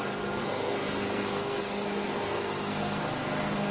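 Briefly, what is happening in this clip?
Electric rotary carpet-extraction tool running on carpet, hooked to a truckmount's vacuum hose: a steady motor hum over the hiss of suction.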